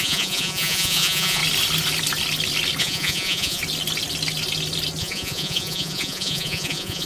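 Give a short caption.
Peeled hard-boiled eggs frying in hot oil in a wok: a steady sizzle with fine crackling pops, over a low steady hum.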